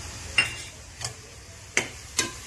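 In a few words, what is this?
spoon stirring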